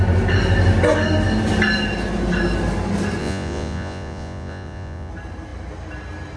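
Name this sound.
commuter train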